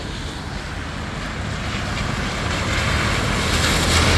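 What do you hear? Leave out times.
Cars driving past on a rain-soaked street, their tyres hissing through standing water at the edge of the road.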